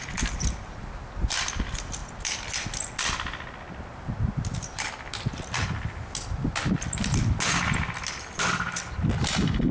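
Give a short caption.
Color guard drill rifle being spun and caught by hand.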